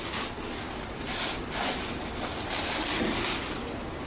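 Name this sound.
fabric rustling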